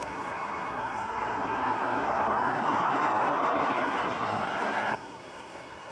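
A motor running, growing steadily louder for about four seconds, then cut off abruptly about four and a half seconds in.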